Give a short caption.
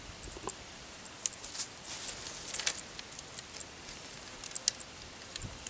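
Thin bamboo fishing sticks clicking and knocking lightly against each other as they are handled and laid out on the ground.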